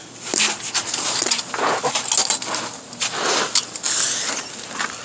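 Handling noise: irregular sharp clicks, light rattles and rustling as a car's fuel pump module with its wiring is moved about, with one sharp click about half a second in.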